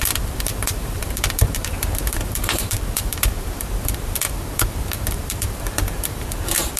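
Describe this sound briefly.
Open wood fire crackling, with irregular sharp snaps throughout over a low steady rumble.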